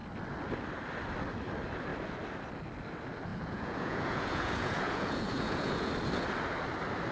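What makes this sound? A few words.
wind noise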